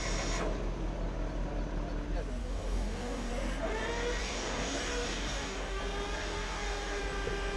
Soundscapes > Urban
hoisting and turning postboat foula harbour
postboat from the island of Foula is hoisted on land
harbour, hoisting, mechanical